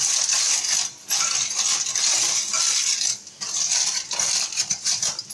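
Aluminium foil crinkling as it is pressed and crimped around the rim of a baking tray, in a run of short crackly bursts broken by a few brief pauses.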